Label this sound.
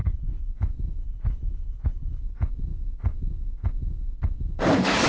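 film soundtrack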